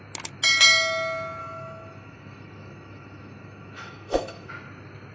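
A metal object struck once, giving a bell-like clang that rings for about a second and a half, just after a couple of sharp clicks. A single knock follows near the end, over a steady low hum.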